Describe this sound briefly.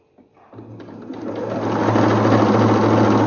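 Electric domestic sewing machine stitching through thick folded layers of upholstery fabric.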